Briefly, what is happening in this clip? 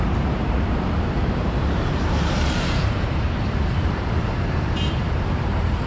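Steady traffic noise from a busy multi-lane road, cars and motorcycles running past in a continuous low rumble.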